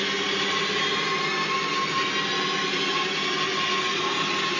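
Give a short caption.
A droning horror-film score: several low and mid pitches held steady together.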